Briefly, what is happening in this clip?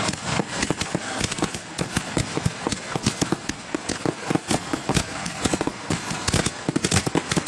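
Aerial firework shells bursting in a rapid, near-continuous barrage: dozens of overlapping bangs and crackles.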